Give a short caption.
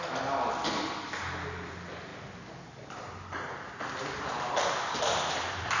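Table tennis rallies: the ball clicks sharply off the bats and the table in quick runs, with short breaks between points.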